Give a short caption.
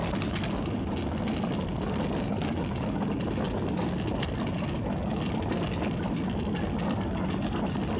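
Boeing 737 cabin noise while taxiing: a steady low engine hum and rumble with airy hiss over it, heard from a window seat over the wing.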